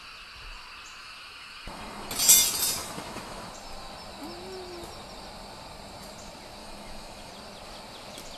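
A short metallic clatter about two seconds in as a steel fire stand is handled and set up on gravel, over steady insect chirping.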